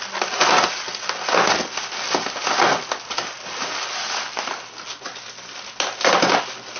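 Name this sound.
bubble wrap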